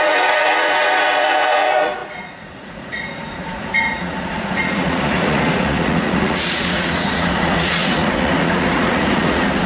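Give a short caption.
Norfolk Southern diesel locomotive's air horn sounding six chord blasts in a grade-crossing pattern: long, long, short, long.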